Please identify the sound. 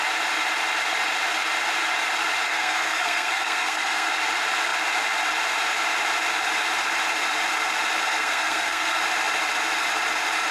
Sound effects > Objects / House appliances
kettle-water-boiling
The sound of water heating and bubbling inside an electric kettle. Recorded with Zoom H6 and SGH-6 Shotgun mic capsule.
boiling, bubbling, kettle, kitchen, water